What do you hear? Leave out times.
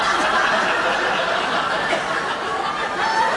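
Large audience laughing.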